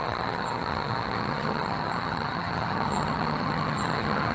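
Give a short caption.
Backyard ambience.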